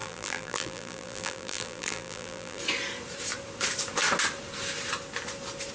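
A tarot deck being shuffled and handled: a scatter of short, soft card clicks at uneven intervals, the loudest cluster about four seconds in.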